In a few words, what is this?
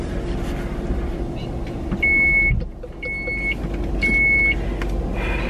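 car chime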